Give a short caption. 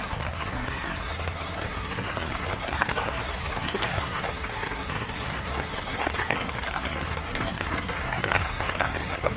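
Rain falling on a tarp overhead: a steady hiss with scattered individual drip taps.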